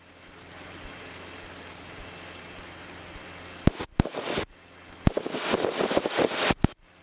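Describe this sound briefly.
Cessna 150 in flight heard from the cockpit.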